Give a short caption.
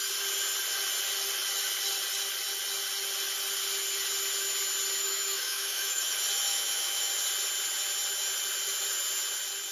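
Dremel-style rotary multitool running with a small bit against wood, a steady whine as it sands and carves the edges of the carving.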